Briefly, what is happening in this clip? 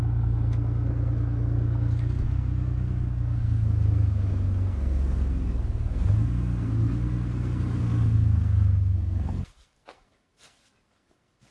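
1987 BMW 535is's M30 straight-six idling just after starting, running a little rough.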